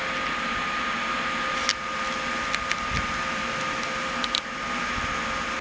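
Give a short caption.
Standing electric trains humming, with a fan-like whir.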